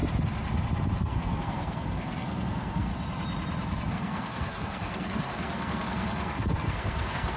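Air-cooled 1600 dual-port flat-four engine of a 1965 VW bus idling steadily, with a few short low thumps along the way.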